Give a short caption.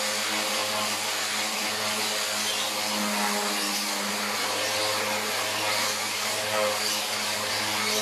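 Small handheld NRT electric sander running steadily with its sandpaper pressed on a wooden board: a constant motor hum with the even hiss of sanding over it.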